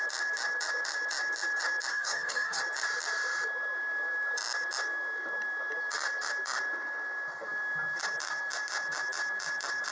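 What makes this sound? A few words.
MIG welder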